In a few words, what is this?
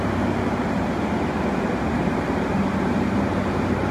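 diesel railcar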